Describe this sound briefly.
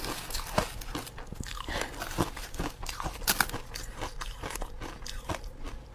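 Close-up crunching of crumbly frozen ice, bitten and chewed, mixed with a metal spoon scraping and scooping the ice in a plastic tub. The crackles come thick and irregular throughout.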